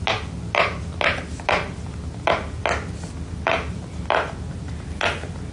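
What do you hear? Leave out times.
Silicone pop-it fidget toy bubbles pressed in one at a time, each giving a sharp pop.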